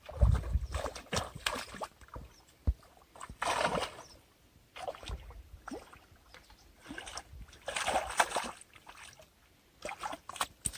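Hooked rohu carp thrashing and splashing at the water's surface in short irregular bursts as it is hauled in on a hand line, the biggest splashes about four and eight seconds in. A low thump comes about half a second in.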